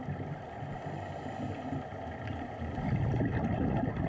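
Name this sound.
scuba bubbles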